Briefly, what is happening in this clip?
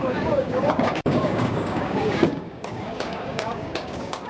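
Bowling alley din: a bowling ball knocking down the pins for a strike, with pins clattering and further knocks and crashes from other lanes over background chatter.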